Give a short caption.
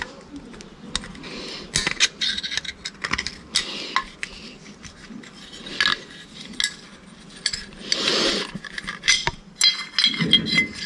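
Scattered clicks and metallic clinks from a stiff throttle return spring being worked by hand onto a Lombardini engine's aluminium throttle-control cover. A few of the clinks ring briefly.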